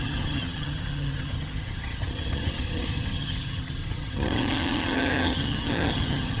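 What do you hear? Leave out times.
Honda CRF250F dirt bike's single-cylinder four-stroke engine revving up and down as it is ridden off-road, the throttle opened and closed again and again. Clatter from the bike runs under the engine.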